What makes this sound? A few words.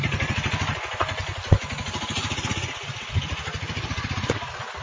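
engine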